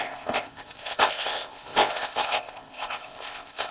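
A tangle of old costume jewellery, metal chains and bead bracelets, jangling and clinking as it is handled and lifted up in a bunch, in irregular rattles.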